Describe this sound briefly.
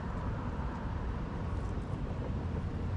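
Steady low wind rumble on the microphone of a moving bicycle, mixed with city street traffic noise.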